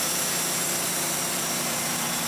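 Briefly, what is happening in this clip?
John Deere 6090HF485 inline-six diesel engine of a Magnum MMG320 generator set running steadily.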